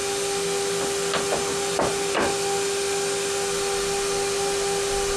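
A board and clamps knocking against the CNC machine's table four times in quick succession while the board is clamped back down. Under them a motor hums steadily at one constant pitch.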